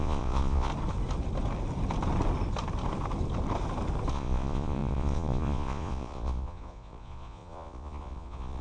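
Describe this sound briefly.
Mondraker downhill mountain bike descending a dirt trail at speed, heard from a helmet camera: wind on the microphone, tyres rumbling over the dirt and the bike rattling and clicking.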